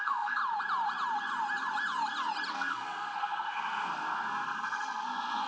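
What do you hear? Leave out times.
Police car siren sounding in a fast, continuously repeating up-and-down yelp, with a lower rumble underneath.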